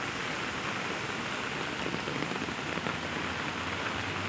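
Heavy rain falling steadily on a wet street and pavement.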